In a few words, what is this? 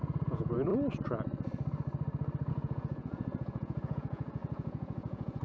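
motorcycle engine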